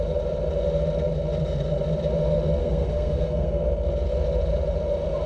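Fishing boat's Volvo Penta engine running steadily at trolling speed, a constant drone over a low rumble.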